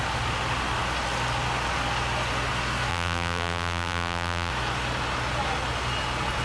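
New Holland T4 tractor's diesel engine running steadily with a low, even hum as the tractor works across the field pulling a boom sprayer.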